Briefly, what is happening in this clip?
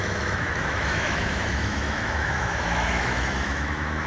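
A column of motorcycles riding past one after another, their engines running loud and steady.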